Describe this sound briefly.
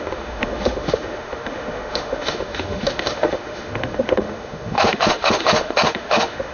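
Airsoft rifle shots.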